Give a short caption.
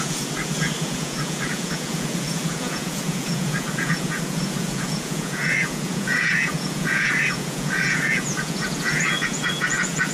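Chicken hens clucking.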